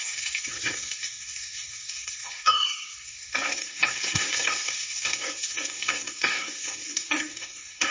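Onion pieces and dried red chillies sizzling in hot oil in a small pan, frying for a tempering (tadka). From about three and a half seconds in, a metal spoon stirs and scrapes the bottom of the pan in repeated strokes.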